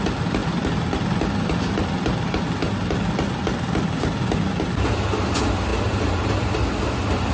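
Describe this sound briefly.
Steady mechanical drone of bakery machinery.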